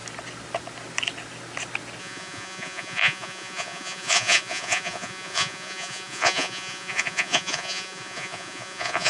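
Irregular sharp plastic clicks and taps as a plastic card is worked under the battery connector bracket on an opened iPad Air 4's motherboard to pry the connector off, with two louder snaps about three and five and a half seconds in.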